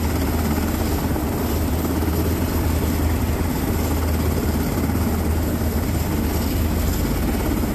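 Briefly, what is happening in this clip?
Sikorsky S-70i Firehawk helicopter running on the ground during engine startup: its twin turboshaft engines give a steady high whine over a low rumble as the main and tail rotors turn.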